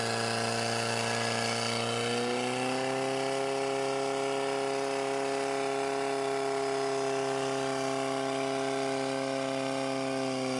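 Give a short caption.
Engine of a portable fire pump running at high revs, driving water through the attack hoses.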